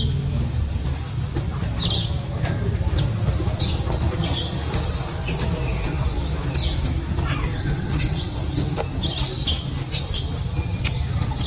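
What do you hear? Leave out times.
Birds chirping: many short, scattered high chirps, some sliding down in pitch, over a low steady background rumble.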